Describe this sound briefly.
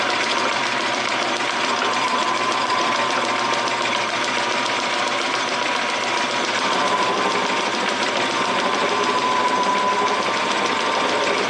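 Metal lathe running steadily, its chuck turning a pulley blank while the tool takes a light clean-up cut. A high whine wavers slightly in pitch over the motor and gear noise.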